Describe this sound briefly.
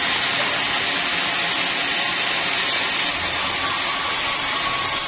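Sawmill band saw running steadily and cutting through red meranti timber, with a continuous hissing whine.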